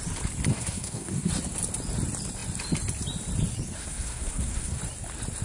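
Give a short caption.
Mountain bike riding over a rough dirt singletrack: a steady rumble of tyres and frame over the ground with many small knocks and rattles, and wind buffeting the microphone.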